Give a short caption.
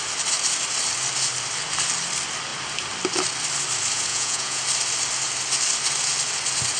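Thin plastic-gloved hands rubbing hair dye through wet hair: an uneven wet squishing and crinkling that swells and fades as the hands move, with a few light clicks.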